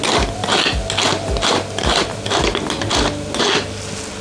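Hand-twisted wooden pepper mill grinding peppercorns: a run of short crunches, about two a second, that stops shortly before the end.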